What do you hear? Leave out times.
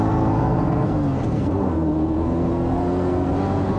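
Off-road sand car engine running hard under way.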